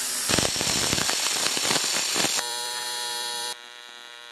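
A MIG welding arc on aluminum, hissing and crackling for about two and a half seconds. It cuts to a TIG arc on aluminum, running on AC and giving a steady electric buzz for about a second before it stops.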